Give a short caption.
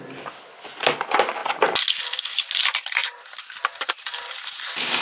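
Plastic packaging bags crinkling and crackling as items are lifted out of a cardboard box during unboxing.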